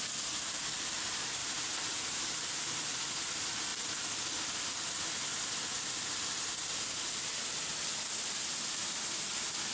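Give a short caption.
Steady rain falling on a paved courtyard, an even hiss with no breaks.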